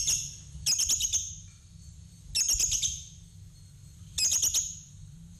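Lovebird calling in four loud bursts of rapid, shrill chirps, each burst of three to five sharp notes, coming about every one and a half to two seconds.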